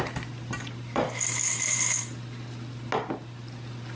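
A stainless steel pot of dry stuffing bread cubes being handled: a few sharp metallic clinks and knocks, and a short ringing metallic rattle about one and a half seconds in as the dry cubes shift in the pot.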